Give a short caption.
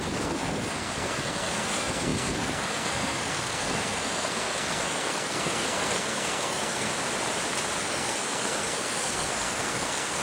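Rushing whitewater of an artificial concrete slalom channel, a loud steady roar of churning rapids.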